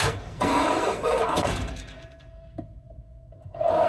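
Oven door of a Dickinson Mariner stainless-steel marine propane stove being pulled open: a sharp latch click, then about a second of metal clatter as the door swings down, with another click. After a quieter stretch, a louder scraping, rustling sound comes in near the end.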